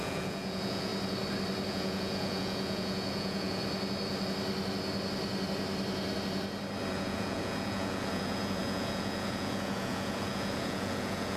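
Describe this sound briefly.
Helicopter engine and rotor noise heard from inside the cabin in flight: a loud, steady drone with a strong low hum and steady whine tones, shifting slightly in tone a few times.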